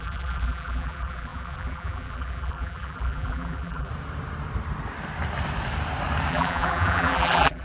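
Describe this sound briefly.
Outdoor noise with road traffic passing, swelling and fading. The sound changes abruptly several times where the shots are cut together.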